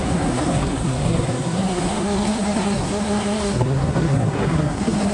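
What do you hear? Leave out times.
DJI Phantom quadcopter's motors and propellers buzzing steadily, recorded from a camera on the drone, with strong wind noise on the microphone.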